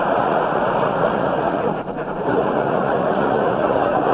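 A large theatre audience laughing and applauding after a punchline, a steady roar of many voices and clapping that dips briefly about two seconds in.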